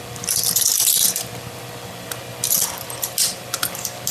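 Spline roller tool pressing rubber spline into the channel of a window screen frame: faint scratchy scraping strokes, the longest from about half a second to one and a half seconds in, then a few shorter ones near the end.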